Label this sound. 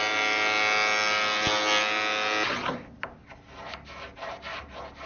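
table saw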